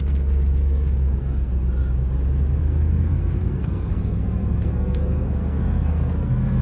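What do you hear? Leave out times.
A 1997 Chevrolet Camaro Z28's LT1 V8 running at low revs, heard from inside the cabin, as the car pulls away and slowly gathers speed: a steady low drone.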